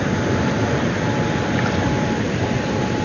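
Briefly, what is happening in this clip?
Electrofishing rig's steady droning buzz while its poles are in the stream to stun fish.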